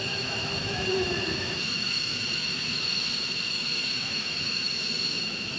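Jet engines running on the flight line: a steady, high-pitched turbine whine of several constant tones over a rushing noise.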